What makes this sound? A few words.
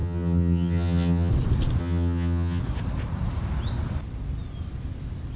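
bird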